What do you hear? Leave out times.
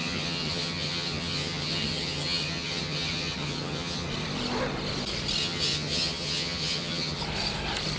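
A motor vehicle running steadily while riding along, its low engine hum under a constant rush of wind and road noise.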